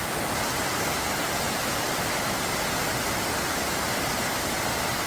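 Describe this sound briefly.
Rain-swollen stream pouring over low concrete blocks and churning into white water: a loud, steady rush of water with no letup.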